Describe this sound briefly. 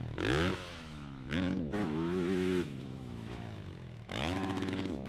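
Motocross bikes racing, several engines revving up and down in quick rising and falling sweeps as they pass, with occasional sharp clatters.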